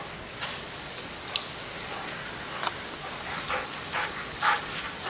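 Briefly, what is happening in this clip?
Two dogs, a Labrador retriever and a Rhodesian Ridgeback mix, snuffling and moving about in snow.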